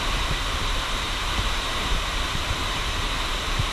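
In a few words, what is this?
waterfall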